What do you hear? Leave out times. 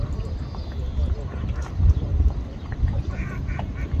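Wind buffeting the microphone, a loud uneven low rumble.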